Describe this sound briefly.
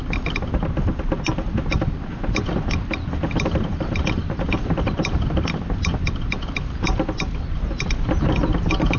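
Golf cart driving across a fairway: a steady low rumble with many irregular clicks and rattles.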